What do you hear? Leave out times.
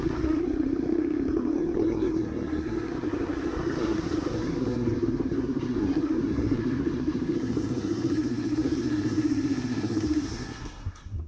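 Motorcycle engine running at low speed, its pitch rising and falling with the throttle.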